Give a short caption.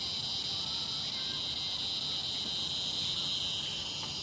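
Steady, high-pitched chorus of evening insects: a dense, continuous trilling that fills the air without a break.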